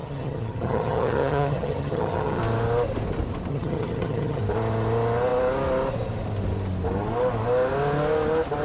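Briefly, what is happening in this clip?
Cosworth engine of a Fiesta off-road prototype driven hard, heard from inside the cockpit: revs climb in repeated rising sweeps, break off and drop back, with a couple of longer low-rev stretches before it pulls up again.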